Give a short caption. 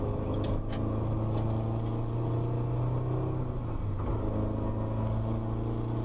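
Honda S2000's HKS-supercharged four-cylinder engine running hard on a track lap, heard from inside the cabin. Its note holds steady between a few steps in pitch as the driver works the throttle.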